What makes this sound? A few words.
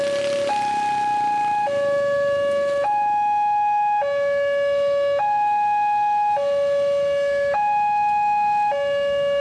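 crossing siren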